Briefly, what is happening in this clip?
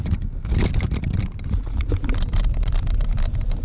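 Mountain bike riding over rough trail: a steady low wind rumble on the action camera's microphone, with many sharp clicks and knocks from the bike rattling.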